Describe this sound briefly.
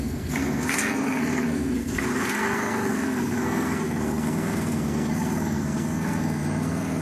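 A 1998 Subaru Forester race car's flat-four engine running at low revs as the car rolls slowly, its pitch wavering slightly, with a few sharp clicks over the top.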